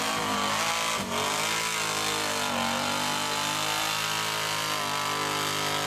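Lifted ATV's engine revving hard as its oversized tires churn through thick, deep mud, the pitch rising and falling as the throttle is worked.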